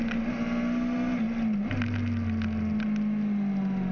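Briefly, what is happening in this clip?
Suzuki GSX-R 750 K5's inline-four engine running hard at high revs on track.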